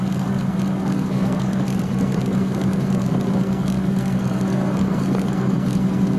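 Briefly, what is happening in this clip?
The Piper Seneca's twin piston engines drone steadily at low power, heard from inside the cabin.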